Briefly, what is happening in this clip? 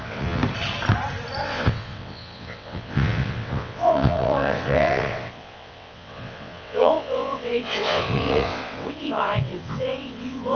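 A basketball being dribbled again and again on an indoor court, a run of short thuds, with a voice talking over part of it.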